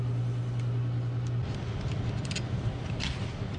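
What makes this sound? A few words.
hum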